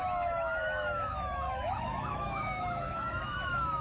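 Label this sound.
police siren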